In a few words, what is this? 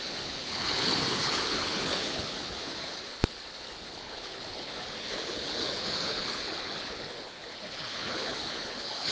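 sea waves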